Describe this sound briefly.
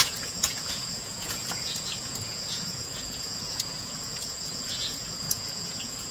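Steady, high-pitched drone of insects, with a few sharp clicks scattered through it.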